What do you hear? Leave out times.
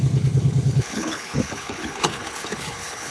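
A cut-together run of harvest machinery sounds opens with the tail of a steady test-card beep.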